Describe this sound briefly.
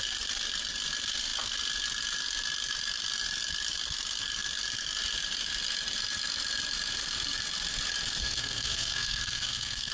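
Clockwork spring motor of a Kovap tinplate ladybird toy running as it crawls across a table.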